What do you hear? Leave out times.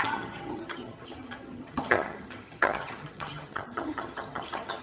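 Table tennis ball clicking off paddles and the table in a rally.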